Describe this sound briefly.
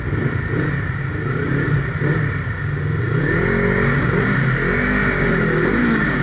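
Yamaha MT-25 motorcycle's parallel-twin engine running at low speed. Pitch rises and falls as the throttle is opened and eased off.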